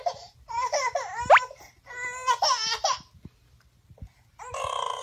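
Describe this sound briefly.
Infant crying in four short, high-pitched bouts, with upward squeals in the first two: a hungry baby crying as the bottle is taken from its mouth.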